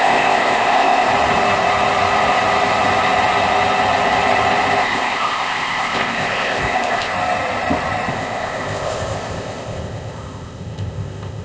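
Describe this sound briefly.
Assembled wood lathe switching on and running with a steady motor whine while a drill bit in the tailstock chuck bores into the spinning mahogany vase blank.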